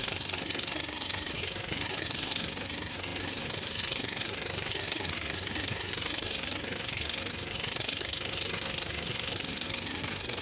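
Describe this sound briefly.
A boat's engine running steadily under way, a loud low drone with no change in speed, over a steady rushing noise.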